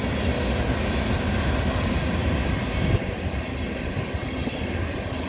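Union Pacific freight train passing close by: the diesel locomotives go by with a heavy rumble. About three seconds in the sound turns duller, as the grain cars roll past on the rails.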